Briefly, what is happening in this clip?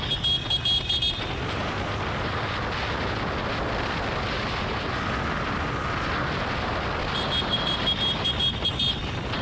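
Motorcycle riding through city traffic: its engine runs under a steady rush of riding noise, its pitch shifting as the rider changes speed.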